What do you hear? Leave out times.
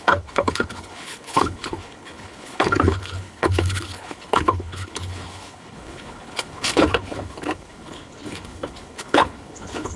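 Split firewood being stacked onto log rails on the ground, pieces of wood knocking and clattering against each other. A few single knocks come first.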